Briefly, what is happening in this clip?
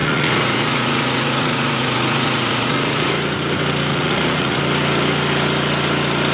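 Gas pressure washer's small engine starting on its first start.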